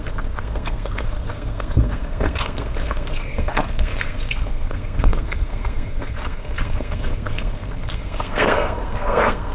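Close-miked eating sounds: chewing with wet mouth clicks, and fingers mixing rice and dal on a steel plate. Two louder wet sounds come near the end.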